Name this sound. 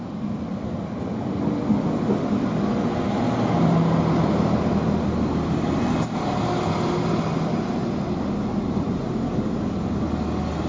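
diesel train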